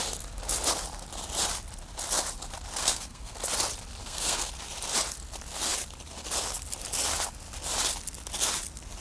Targ Rakowy, Gdańsk, Polska - IKM picnic 2
Dźwięki nagrano podczas pikniku zrealizowanego przez Instytut Kultury Miejskiej.
Nagrania dokonano z wykorzystaniem mikrofonów kontaktowych.